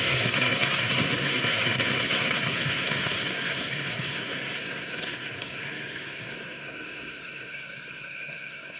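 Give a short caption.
Moving motorcycle heard from a camera mounted on the bike: engine running under a rush of wind noise that rises and falls with speed.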